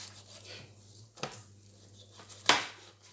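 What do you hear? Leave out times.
Knife chopping through a raw whole chicken on a plastic cutting board.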